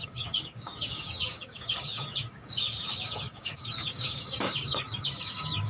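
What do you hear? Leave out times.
Chickens.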